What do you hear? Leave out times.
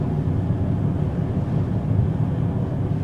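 Steady low drone of the ferry Aogashima Maru's engines, with wind buffeting the microphone and the wash of the sea alongside.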